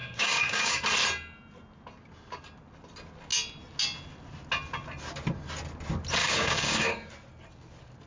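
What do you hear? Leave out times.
Hand tools working on a 2006 Toyota Corolla's exhaust pipe from underneath.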